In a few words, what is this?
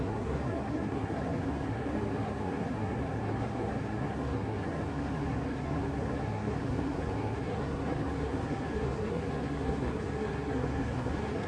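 vehicle engine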